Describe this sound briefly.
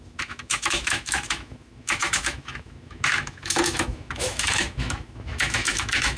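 Typing on a typewriter-style mechanical keyboard with clicky blue switches and round keycaps: bursts of rapid clicks with short pauses between them.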